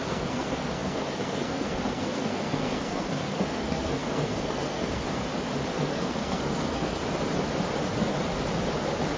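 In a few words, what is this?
waterfall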